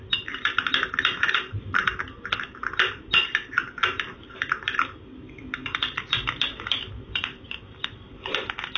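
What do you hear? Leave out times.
Metal spoon stirring gram flour and water into a paste in a small glass bowl: rapid clinking and scraping of the spoon against the glass, in runs with short pauses.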